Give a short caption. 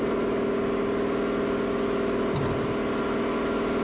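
Laser cutter running: a loud, steady machine hum with several held tones.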